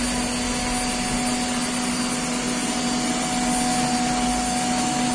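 Yeedi 2 Hybrid robot vacuum running at maximum suction: a steady motor hum with a constant whine over an even rush of air.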